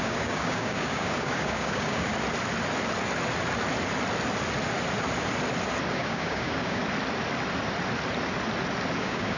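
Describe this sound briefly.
Shallow, clear stream babbling over rocks and spilling over a low line of stones: a steady rush of water.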